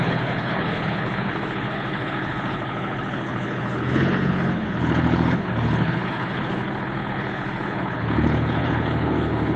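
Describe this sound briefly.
John Deere 5050D tractor's three-cylinder diesel engine running under load in wet mud.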